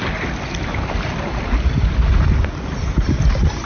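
Wind rumbling on the microphone over an open shoreline, with gusts coming and going, and the soft wash of small waves. A few faint knocks are heard about three seconds in.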